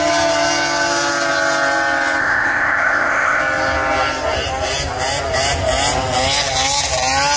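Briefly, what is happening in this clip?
Several racing snowmobile engines running hard around an ice oval, their pitch rising and falling as they lap.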